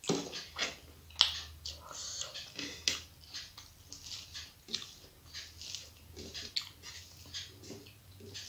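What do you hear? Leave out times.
Eating sounds: fingers squishing and mixing rice on a plate, and chewing with soft, irregular wet mouth clicks, over a faint steady low hum.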